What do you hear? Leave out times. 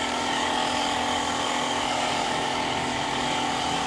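Air compressor running steadily, a continuous machine hum holding several steady tones.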